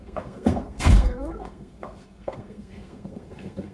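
A hotel room door closes with a knock and then a heavy thud about a second in. A short rising, voice-like sound follows, then quiet room tone.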